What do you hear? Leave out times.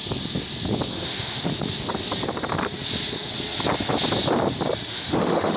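Airbus A320neo jet engines whining steadily as the airliner taxis past, with gusts of wind buffeting the microphone.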